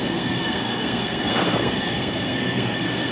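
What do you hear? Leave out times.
Steady supermarket hum from refrigerated display cases and ventilation.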